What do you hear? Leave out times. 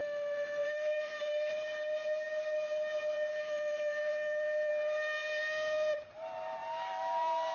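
Steam locomotive whistles on a 15-inch gauge steam train.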